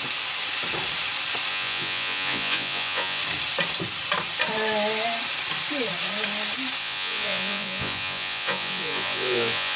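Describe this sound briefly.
Food sizzling as it is stir-fried in a cast-iron frying pan over a wood fire, with a steady hiss and a wooden spatula knocking and scraping against the pan now and then.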